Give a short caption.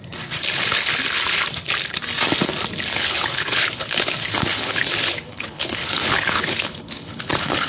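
A hand swishing and rubbing through watery concrete slurry in a plastic tub, gritty crumbled concrete scraping and water sloshing in repeated strokes with brief pauses.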